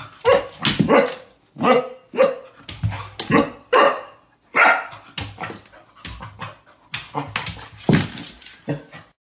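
Golden retriever puppy barking at its own reflection in a mirror: a run of short, sharp, playful barks, about one or two a second, stopping shortly before the end.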